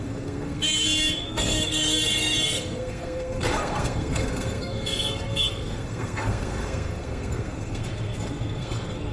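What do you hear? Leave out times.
Busy street traffic heard from a moving rickshaw: a steady low engine and road rumble.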